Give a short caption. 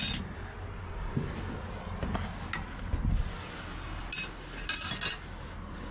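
A steel wrench and metal parts clinking and tapping irregularly, many sharp metallic clicks.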